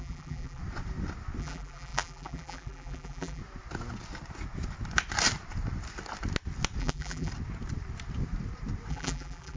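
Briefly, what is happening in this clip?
A cardboard shipping box being cut open with scissors and pulled apart by hand.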